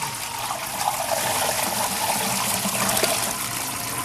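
Water running and splashing into a kitchen sink as gnocchi are drained through a colander, a steady hiss that swells slightly in the middle.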